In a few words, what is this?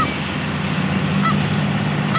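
goose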